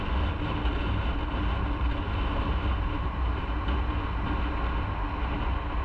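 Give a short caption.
Motorcycle being ridden at a steady pace: a continuous drone of engine and road noise that holds steady throughout.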